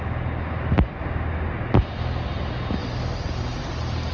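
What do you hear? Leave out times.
Chiltern Railways Class 168 Turbostar diesel multiple unit running its underfloor diesel engines at a platform, a steady pulsing rumble.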